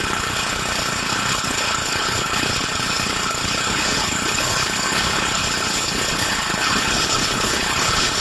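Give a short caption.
Boyer No. 1 pneumatic hammer running steadily without a break, rapidly hammering a plain-ended beading tool that folds a boiler tube end down onto the tube plate: the finishing stage of beading over the tube.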